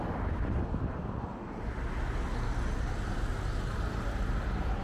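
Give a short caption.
Road traffic passing close by on a multi-lane city highway.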